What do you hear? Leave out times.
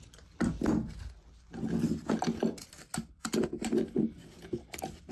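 Two pairs of pliers clicking, gripping and scraping on the brass nut and body of a new Part 2 float valve as the nut is worked loose.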